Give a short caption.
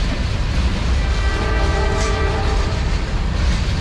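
Norfolk Southern manifest freight train's cars rolling past with a steady heavy rumble.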